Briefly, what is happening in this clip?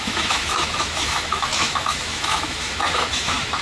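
Irregular faint clicks and scrapes from a long-pole harvesting sickle working at the frond base of an oil palm to cut loose a fruit bunch.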